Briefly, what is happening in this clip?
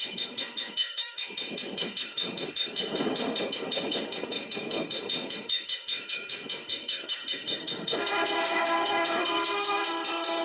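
Horn of CN's GE C40-8M cowl locomotive 2431 sounding the grade-crossing signal as the train approaches.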